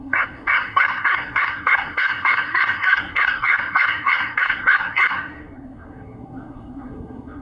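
Wooden turkey box call worked in a long, loud run of yelps, about seventeen notes at roughly three and a half a second, each breaking from a higher to a lower note, stopping about five seconds in. It is loud strike calling meant to make a distant gobbler answer.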